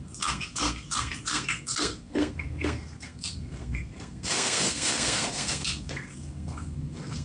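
Close-miked eating sounds of a mouthful of beef curry and rice being chewed: a run of short wet smacking clicks, then a louder noisy stretch lasting about a second from about four and a half seconds in, and a few more smacks near the end.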